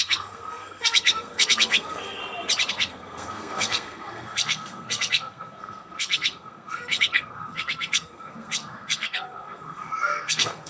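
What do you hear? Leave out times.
A myna calling.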